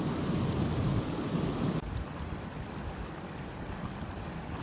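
Water rushing over a low concrete weir, a steady hiss of running water. About two seconds in the sound changes abruptly: the heavy low rumble drops away and a thinner, even hiss remains.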